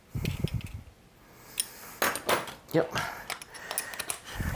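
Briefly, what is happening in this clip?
Loose steel drill bits and small metal hand tools clinking and tapping as they are picked up and set down on a wooden workbench.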